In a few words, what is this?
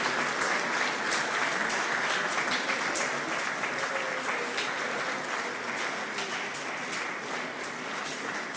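applause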